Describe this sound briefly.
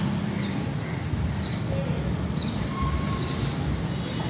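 Steady low rumble of background traffic, with brief high-pitched tones scattered through it.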